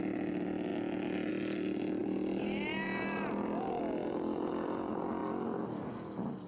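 Ice-racing car's engine revving up at the start and held at high revs under hard acceleration, easing off near the end.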